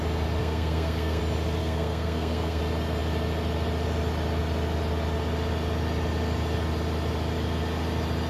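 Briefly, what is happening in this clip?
Fishing boat's engine running steadily, an unchanging low hum with no change in speed.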